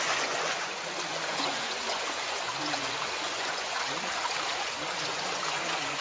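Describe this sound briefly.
A shallow hill stream running steadily over its bed, a continuous rush of water, with faint voices in the background at times.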